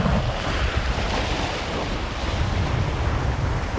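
Small waves breaking and washing over shoreline rocks, the wash swelling about a second in, with strong wind buffeting the microphone as a low rumble.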